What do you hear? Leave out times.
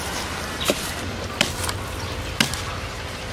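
A large knife chopping into a coconut's hard shell.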